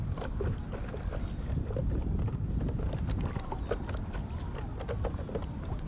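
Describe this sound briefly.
Wind rumbling on the microphone, with frequent small splashes and drips of water from stand-up paddle strokes on the dock water.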